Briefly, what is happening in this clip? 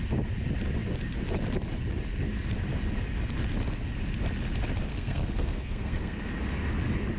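Wind buffeting the microphone and mountain-bike tyres rolling over a dirt trail, with small rattles and knocks from the bike over the bumps.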